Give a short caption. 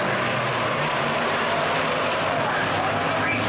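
A pack of IMCA Modified dirt-track race cars running their V8 engines at speed around the oval, a loud, continuous drone of many engines whose pitch shifts as the cars lap.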